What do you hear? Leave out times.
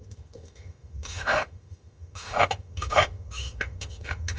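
A spoon scraping papaya salad out of a mortar onto a metal tray.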